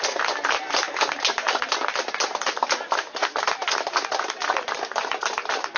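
A small group of football supporters clapping their hands, many sharp claps close together, with voices shouting among them.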